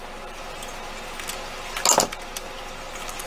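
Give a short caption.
Small metal jewelry pieces clinking as they are handled on a cutting mat: bracelet chain, clasps and jewelry pliers.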